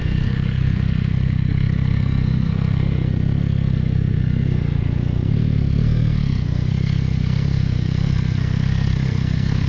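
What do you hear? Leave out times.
Yamaha Tracer 9 GT's three-cylinder engine running as the motorcycle slows to a stop and idles steadily.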